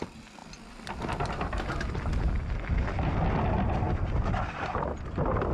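A mountain bike rolling off down a dirt trail, with wind rumbling on the microphone and tyres on loose dirt. Many sharp clicks and rattles from the bike and stones run through it. It builds up about half a second in.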